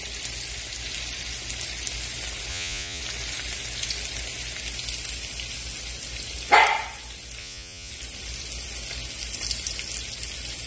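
Butter sizzling and crackling in a skillet on the stove, a steady frying hiss. A short, loud sound falling in pitch cuts in about six and a half seconds in, and a brief vocal sound comes near the end.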